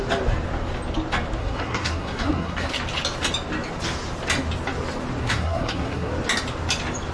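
Light, irregular metallic clicks and clinks, a few each second, from an engine hanging on a shop crane as it is eased down into a car's engine bay, over a low steady hum.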